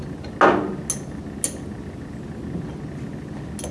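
Metal wrench clicking against the pump's head cap screws as they are tightened: one louder clack under half a second in, a couple of light clicks after it, and a quick double click near the end.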